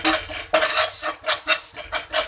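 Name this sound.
spatula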